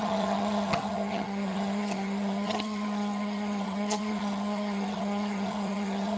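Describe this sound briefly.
Hand-held immersion blender motor running steadily, whirring as it blends eggs and oil into homemade mayonnaise.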